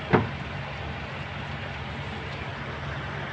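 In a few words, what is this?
simmering stew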